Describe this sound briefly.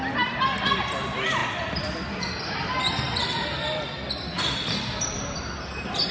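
Basketball game in a gym: a ball bouncing on the court amid indistinct shouting and chatter from players and spectators, echoing in the hall.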